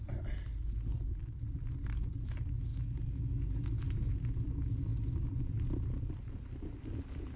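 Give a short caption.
Mountain bike riding along a dirt singletrack: a steady low rumble of tyre noise and wind on the microphone.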